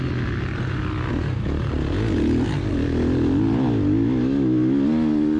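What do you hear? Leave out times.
Motocross bike engine heard from on board, revving up and dropping back over and over as the rider accelerates, shifts and rolls off around the track.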